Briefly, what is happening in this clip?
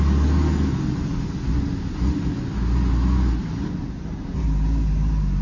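Shacman F3000 dump truck's diesel engine running as it drives, heard from inside the cab.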